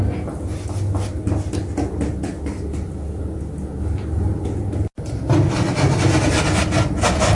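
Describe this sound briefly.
Soft rubbing and tapping as bread dough is pressed and shaped by hand on a wooden board.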